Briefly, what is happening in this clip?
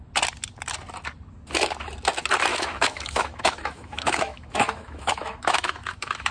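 Aluminum drink cans being stomped flat underfoot on asphalt: a long run of sharp crunches and clanks, often in quick clusters.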